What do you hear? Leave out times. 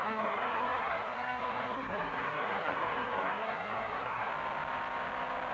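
Nissan R90CK's 3.5-litre twin-turbo V8, running with both wastegates stuck shut, heard from inside the cockpit at full throttle. It climbs in pitch through the gears.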